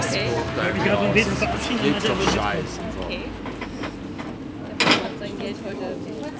berlin, ohlauer straße: vor club - the city, the country & me: deodorant loather
drunken guy explains his deodorant philosophy
the city, the country & me: june 27, 2010
Berlin, Germany, 27 June 2010